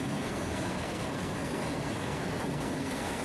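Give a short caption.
Mixed freight train's cars rolling past at close range: a steady, loud rumble and clatter of steel wheels on the rails, with a faint thin squeal from the wheels.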